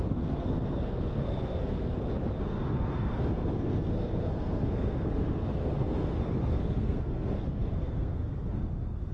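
Steady road and wind noise of a car driving, a dense low rumble with a faint thin whine above it.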